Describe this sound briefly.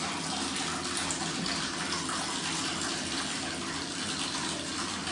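Water running steadily from a tap into a copper bathtub, an even rushing sound.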